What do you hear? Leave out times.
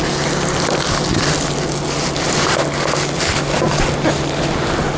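Metal spoon scraping and clinking against a glass mixing bowl as mashed potatoes are scooped out into a glass baking dish: scattered light knocks at irregular intervals.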